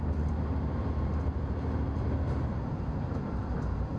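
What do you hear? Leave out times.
Noto Railway NT100 diesel railcar running along the line, heard from inside the cab: a steady engine drone with wheel and rail noise.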